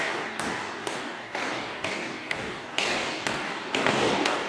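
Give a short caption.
Drill cadets marching in step in dress boots on a hard floor.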